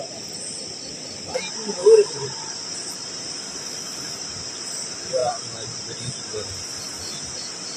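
Steady, high insect chorus of crickets or cicadas. A few brief lower sounds break in, the loudest about two seconds in and another about five and a half seconds in.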